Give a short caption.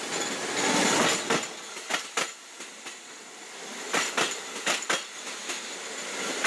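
New York City subway train running past close by.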